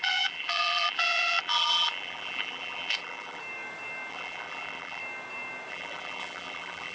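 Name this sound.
train horn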